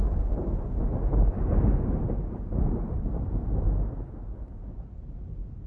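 Rolling thunder, a deep rumble that is loudest at the start and dies away gradually over several seconds.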